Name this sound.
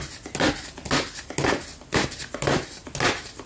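card shuffling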